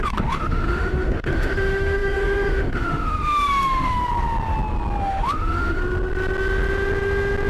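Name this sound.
siren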